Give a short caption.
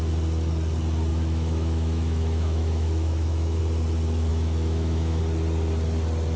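Cessna 172SP Skyhawk's four-cylinder Lycoming engine and propeller droning loudly and steadily at takeoff power, heard from inside the cabin.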